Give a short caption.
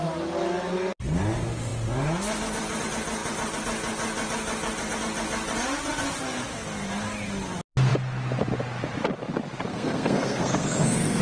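Mitsubishi Lancer Evolution turbocharged four-cylinder engines revving hard in several clips in a row, with sudden cuts between them. In the longest, last part an Evo is held at high revs during a burnout, its engine note wavering up and down.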